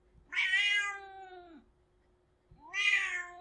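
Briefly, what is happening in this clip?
Domestic cat meowing.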